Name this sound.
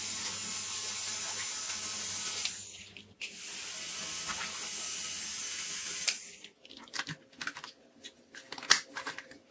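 bubble gun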